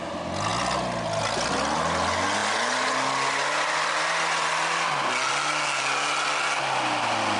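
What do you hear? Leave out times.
Off-road jeep's engine pulling under load up a steep dirt climb.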